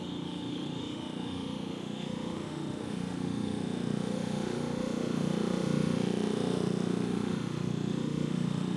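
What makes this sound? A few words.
vehicle engine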